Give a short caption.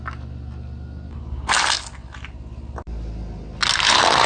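Car tyre rolling onto things and crushing them, in several separate crunching bursts over a low steady hum.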